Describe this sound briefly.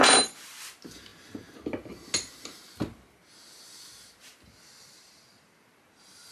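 Hammer tapping a punch against a Carcano rifle bolt clamped in a bench vise, trying to drive out the stuck extractor.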